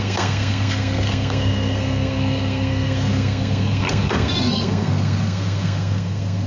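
Fisher & Paykel DishDrawer dishwasher drawer being pushed shut with a few knocks near the start. A drawer slides open near the end, with a steady low hum underneath.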